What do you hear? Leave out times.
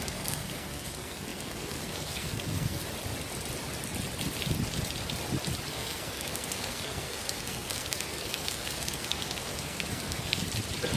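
Heavy rain falling on wet stone paving: a steady hiss full of fine drop ticks, with a few brief low rumbles. Runoff spills from the edge of the shelter roof onto the paving.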